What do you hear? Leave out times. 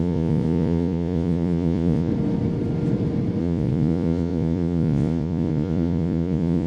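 Steady in-flight cabin noise of an Airbus A320-232 heard from inside the cabin: the rush of its IAE V2500 engines and the airflow, with a steady humming tone running through it.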